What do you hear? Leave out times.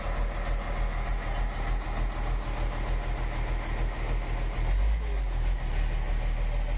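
Fire truck's engine idling.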